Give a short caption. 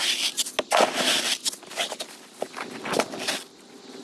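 Rustling and crunching footsteps in dry grass.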